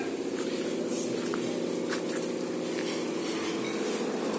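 Large bus diesel engine idling steadily, with a few light clicks over the hum.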